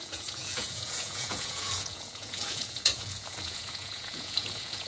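Boiled chana dal sizzling and bubbling in spiced oil in an aluminium kadai as its water cooks off, with a spatula scraping and knocking against the pan as the dal is stirred and mashed.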